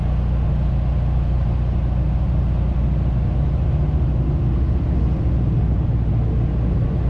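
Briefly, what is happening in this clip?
An engine running steadily at a constant speed, a low, even drone that does not change.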